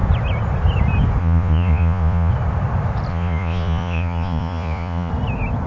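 Small birds calling: scattered short chirps and whistles, with a cluster of buzzy trilled calls about four seconds in, over a steady low rumble.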